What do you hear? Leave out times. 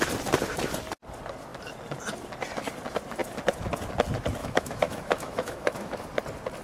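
Footsteps of people running on paved ground: quick, irregular slapping steps.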